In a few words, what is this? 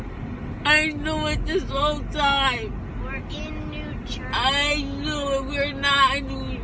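car interior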